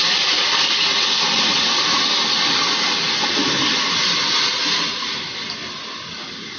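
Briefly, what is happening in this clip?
Cold buttermilk and gram-flour batter poured into hot mustard oil and frying garlic-ginger-chilli paste in a kadhai.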